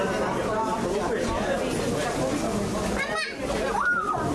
bratislava, market at zilinska street - market atmosphere IV